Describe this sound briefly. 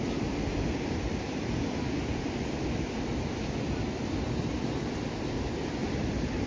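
Steady surf of waves breaking along a sandy beach, with wind buffeting the microphone.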